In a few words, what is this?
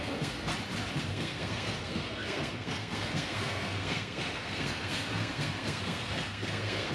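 freight train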